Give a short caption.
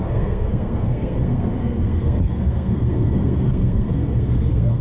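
Manchester Metrolink Bombardier M5000 tram running along the track, heard from inside the driver's cab: a steady low rumble of wheels on rail and traction motors with scattered light clicks.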